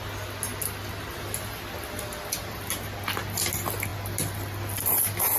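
Plastic squeeze bottle of chili sauce being squeezed onto a plate of spaghetti, giving a couple of short sputtering spurts about four and a half seconds in. A few light clicks of cutlery against plates, over a low steady hum.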